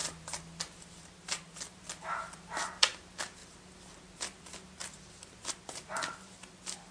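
Oracle cards being shuffled and handled: a faint, irregular run of short rustles and sharp little clicks.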